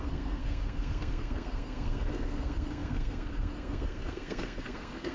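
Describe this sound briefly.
Yeti SB140 mountain bike riding a dirt trail: wind rushing over the action camera's microphone over a steady rumble of tyres on dirt, with short knocks and rattles from the bike over bumps.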